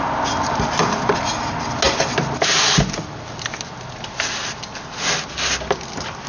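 Handling noises of a glass collodion plate in its tray: sharp knocks about a second apart, the third coming just after a short hiss, then fainter rubbing and small scrapes.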